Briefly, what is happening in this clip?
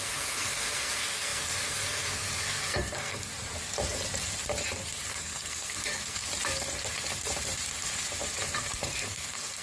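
Diced onions sizzling in hot oil in a metal pot, with a spoon scraping and knocking against the pot as they are stirred.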